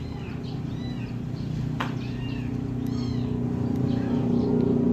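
Very young kittens mewing: about five short, high-pitched calls that rise and fall. A low steady rumble grows louder toward the end.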